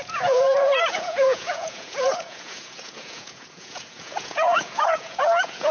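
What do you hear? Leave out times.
Pack of beagles baying as they hunt through brush.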